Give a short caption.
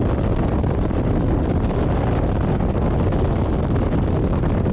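Steady wind rush on the microphone of a camera riding on a motorcycle at an easy pace on wet road, with the bike's running noise underneath.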